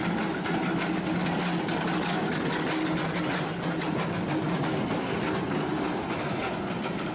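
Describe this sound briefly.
Vintage electric streetcar rolling past on street track: a steady low hum under a dense rattle of steel wheels on the rails.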